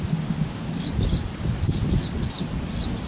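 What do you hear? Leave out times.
A chorus of insects trilling steadily in a high band.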